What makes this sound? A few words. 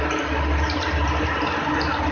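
deep frying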